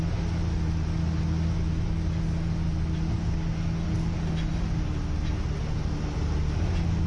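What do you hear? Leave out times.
Heavy diesel vehicle's engine running steadily with a deep, even drone, its speed wavering only slightly.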